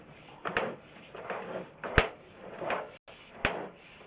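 Sewer inspection camera's push cable being pulled back by hand: a few sharp, irregular clicks and knocks over a faint hiss.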